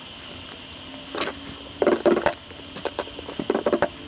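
Workbench handling noises: short clusters of clicks and rattles as wooden knife-handle scales and small parts are picked up and set down, once about one and a half seconds in, loudest around two seconds, and again near the end.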